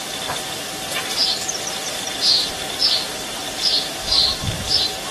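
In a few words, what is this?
bird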